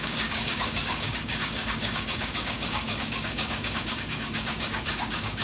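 Wire whisk scraping batter through a fine-mesh metal sieve in fast, rhythmic brushing strokes, about six a second, as the batter is strained to make it smooth.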